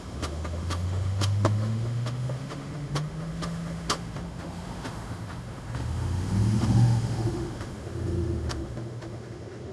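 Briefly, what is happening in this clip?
Ford F-350 Super Duty pickup's V8 driving past, its engine pitch rising as it pulls away.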